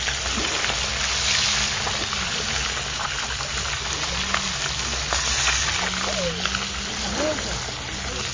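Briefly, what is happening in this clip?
Fish deep-frying in a pan of hot oil over a wood fire: a steady sizzle and crackle of bubbling oil.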